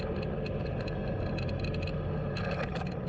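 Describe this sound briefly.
A vehicle's engine running steadily while driving in traffic, its pitch drifting up and down a little with speed, over a constant rush of road noise.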